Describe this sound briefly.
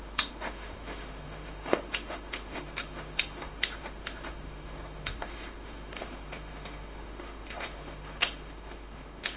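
Someone chewing and biting spicy chicken feet.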